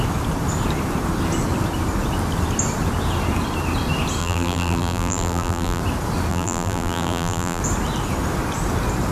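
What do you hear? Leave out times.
Shallow creek water trickling steadily over a riffle, with small birds repeating short high chirps.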